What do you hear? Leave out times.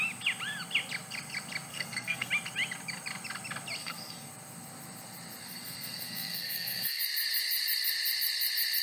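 Nature ambience.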